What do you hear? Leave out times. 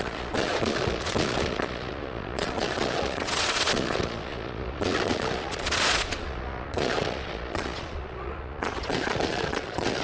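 200-gram consumer fireworks going off without a break.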